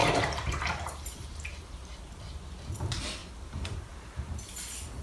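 A paintbrush swished in a plastic pot of water for about a second and a half, then a few light brushing and tapping noises as the wet brush works paint in a watercolour palette.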